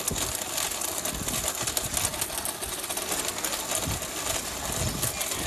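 Pedal-powered bicycle blender running: the spinning rear wheel drives the blender blades, a steady mechanical whir with a few irregular low thumps.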